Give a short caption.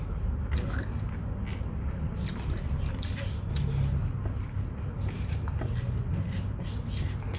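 Close-up eating sounds of rice and omelette curry eaten by hand: wet chewing with many small mouth clicks and smacks, over a steady low hum.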